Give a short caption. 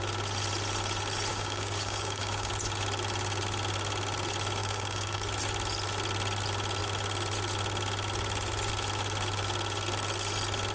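Steady machine-like hum with constant thin high whines over a light hiss, broken by a few faint clicks. The film is silent, so this is not the sound of the trains in the picture.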